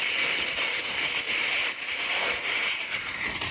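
Thin plastic bag crinkling and rustling as it is pulled off a water bottle by hand, stopping sharply near the end.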